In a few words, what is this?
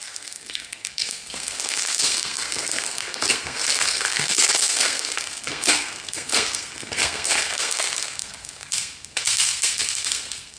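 slime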